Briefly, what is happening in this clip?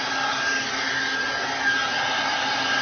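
Hand-held hair dryer blowing steadily, a rushing airflow with a thin, high, steady motor whine.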